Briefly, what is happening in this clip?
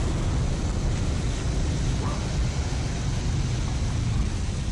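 Loud, steady low rumble with hiss throughout.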